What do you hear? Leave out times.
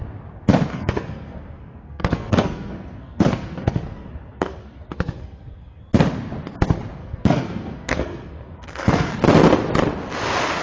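Aerial fireworks display: shells bursting overhead in quick succession with sharp bangs and crackling.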